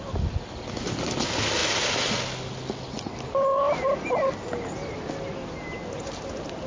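Peacock shaking his fanned train feathers, a loud rustling rattle that swells and fades over about two seconds. About three seconds in comes a short fowl call of a few quick notes.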